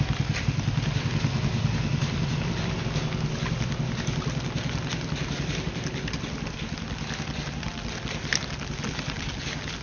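Motorcycle engine running at a steady low speed, a rapid low pulsing that slowly fades away over several seconds.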